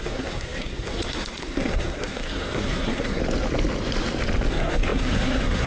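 Mountain bike rolling along a dirt trail covered in dry fallen leaves: tyres crunching and rustling through the leaves with the bike's light rattle, growing louder toward the end. A quick run of four short high chirps about a second in.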